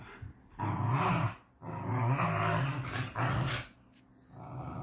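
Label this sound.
dog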